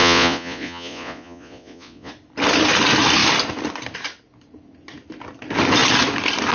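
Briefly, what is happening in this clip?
Clear plastic bag crinkling as a load of miniature stainless-steel and plastic toy pots, pans and dishes is shaken and tipped out, the little steel pieces clinking and clattering against each other and onto a tabletop. The handling comes in long irregular stretches with two short pauses.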